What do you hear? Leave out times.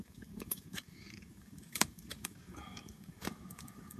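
Wood campfire crackling, with irregular sharp pops over a low steady rumble of the burning logs.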